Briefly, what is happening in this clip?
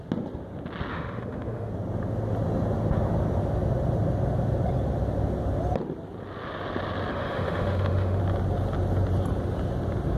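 Aerial fireworks shells bursting: about ten sharp bangs at irregular intervals, some in quick pairs, over a background rumble that rises and falls.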